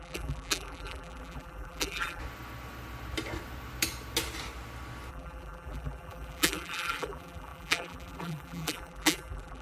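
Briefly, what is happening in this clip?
Metal spoon stirring meatballs in thick sweet and sour sauce in a nonstick frying pan, clinking and scraping against the pan in irregular sharp knocks.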